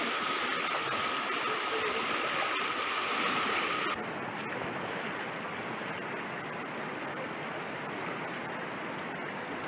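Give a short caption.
Fast-flowing floodwater rushing and spilling over ground and past a wall, a steady, even rush of water.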